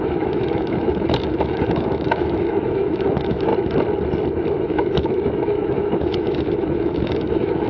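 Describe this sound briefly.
Steady rushing noise of a mountain bike rolling along a concrete lane, with wind on the camera's microphone and a few sharp clicks and rattles from the bike over bumps.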